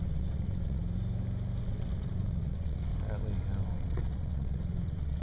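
Car engine and road noise running steadily at low speed, heard from inside the cabin as a continuous low hum.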